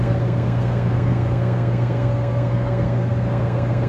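Steady machine hum and hiss with a thin, steady whine above it, unchanging throughout.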